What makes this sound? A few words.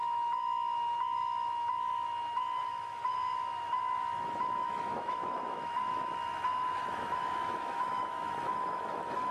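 crossing bell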